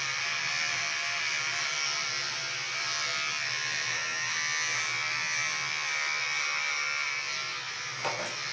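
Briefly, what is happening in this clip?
Electric hair clipper running steadily as it cuts the hair on the sides and back of the head, in a small tiled bathroom.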